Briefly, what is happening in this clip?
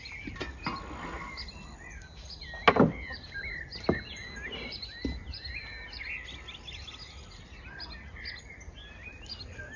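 Small birds chirping continuously in the background, with a few sharp knocks scattered through, outdoors with a low steady rumble of ambient noise.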